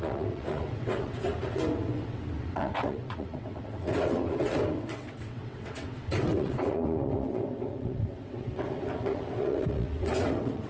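Hand work on an arc welder's sheet-metal casing: a screwdriver taking out the cover screws, then the metal cover being handled and shifted. Irregular clicks, scraping and rattling, with a few sharper knocks.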